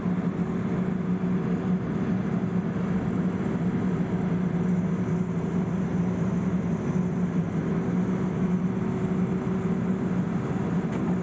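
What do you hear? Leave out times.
Tata Hitachi crawler excavator's diesel engine running steadily under work, a constant low drone with a steady hum above it.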